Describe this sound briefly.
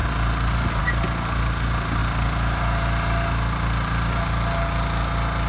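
Kellfri ATV backhoe's small engine running steadily while the bucket digs in the trench, with a few sharp knocks and clicks from the bucket and linkage.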